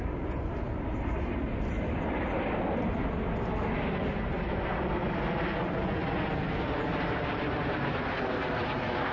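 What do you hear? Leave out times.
Pair of F/A-18 Super Hornet fighter jets flying past in formation, their twin turbofan engines making a loud, steady jet roar.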